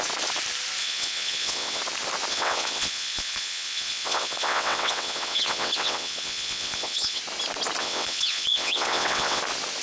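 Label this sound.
shovel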